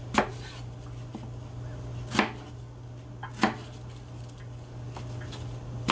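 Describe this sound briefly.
Broad kitchen knife chopping a green bell pepper on a plastic cutting board: sharp knocks of the blade hitting the board at an uneven pace, sometimes two or three in quick succession, over a steady low hum.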